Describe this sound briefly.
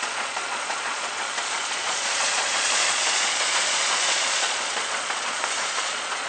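Old wooden threshing machine running.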